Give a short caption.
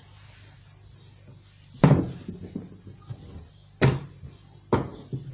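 Wooden rolling pin and a sheet of dough knocking on a table as the dough is rolled, the pin set down and the dough lifted and turned: about seven sharp knocks, some in quick pairs.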